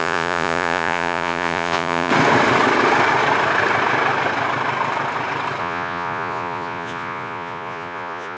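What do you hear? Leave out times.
A pair of English Electric Type 1 (Class 20) diesel locomotives working flat out, their eight-cylinder engines thrashing as they approach.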